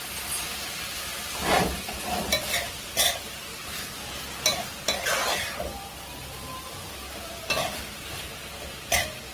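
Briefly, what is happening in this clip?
Metal spoon stirring and scraping chopped food in a heavy black pot, knocking against the pot again and again over a steady frying sizzle.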